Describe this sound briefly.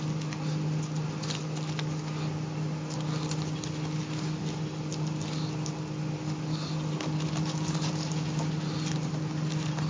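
Masking tape being peeled and unwound by hand from a plaster cast: irregular crackling and rustling with many small sharp clicks, over a steady low hum.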